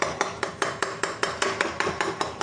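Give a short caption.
Metal ladle stirring fried onion masala in a kadhai, scraping and clinking against the pan over a light sizzle of frying oil.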